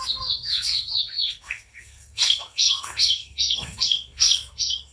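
A bird calling: a quick run of short, high notes that each slide downward, then, after a brief pause, a louder series of about seven more at an even pace, roughly three a second.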